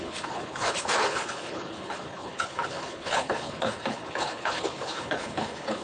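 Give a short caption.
Hand work at an epoxy-and-fiberglass layup, sped up: a quick, irregular run of small clicks and taps.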